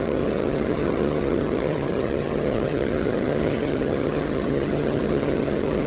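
Steady rushing of river water breaking over rocks, an even noise with a low rumble beneath it.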